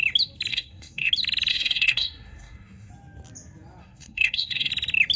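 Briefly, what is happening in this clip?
Caged female prenjak calling persistently.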